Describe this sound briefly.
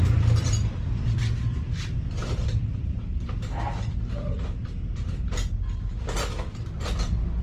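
Bajaj RE three-wheeler's single-cylinder engine idling steadily, with scattered sharp metallic clicks and knocks over it.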